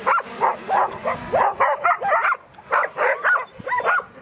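A pack of street dogs barking and yelping at a drone flying low over them: rapid, overlapping barks from several dogs, about three a second.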